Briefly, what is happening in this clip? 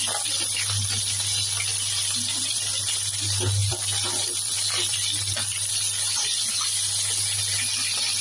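Chicken wings shallow-frying in hot oil in a skillet: a steady sizzling hiss with small pops and crackles scattered through it, over a steady low hum.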